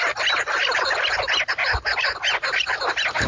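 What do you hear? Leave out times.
Chukar partridges calling: a long, fast run of repeated clucking notes.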